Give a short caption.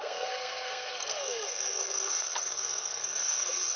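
Radio-controlled excavator's electric motors and gears whining as the boom, arm and bucket move.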